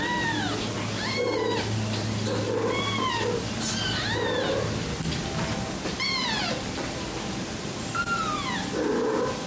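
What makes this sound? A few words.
kitten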